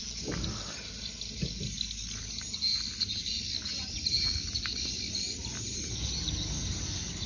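Outdoor ambience: a steady high insect buzz over a low, even rumble.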